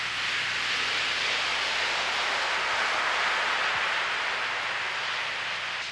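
A steady, even hiss with a faint low hum underneath, easing off slightly near the end.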